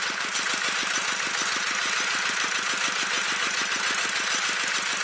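Engine of the pump draining the pond, running steadily with an even beat about ten times a second.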